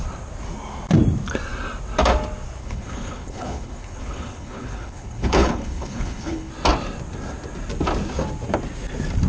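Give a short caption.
Scattered knocks and clunks as a pontoon boat's hinged storage lid is handled and closed.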